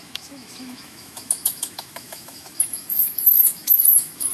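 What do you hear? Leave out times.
Baby macaque squealing in a rapid run of sharp, high-pitched distress cries while its mother handles it roughly.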